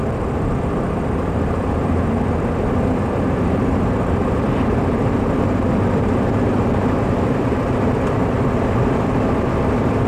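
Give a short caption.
Car engine and tyre noise heard from inside the cabin as the car accelerates from about 50 to over 90 km/h. The engine note climbs and the noise grows steadily louder.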